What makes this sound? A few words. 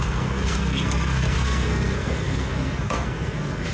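rumble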